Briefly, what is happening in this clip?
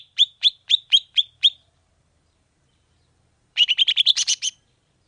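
Cucak ijo (green leafbird) lure call.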